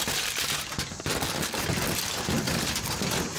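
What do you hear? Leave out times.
Aluminium foil crinkling and crackling close up as it is folded and pressed down around the edges of a foil packet to seal it.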